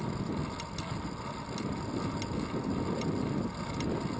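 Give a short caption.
Wind rumbling and buffeting across a handlebar-mounted GoPro Hero 2's microphone on a moving road bike, a loud, low, unsteady roar mixed with road and tyre vibration through the mount.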